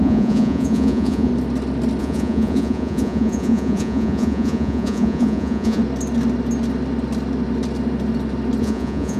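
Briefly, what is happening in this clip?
TYM 474 tractor's diesel engine running at working speed, driving a PTO-powered Baumalight stump grinder into a stump.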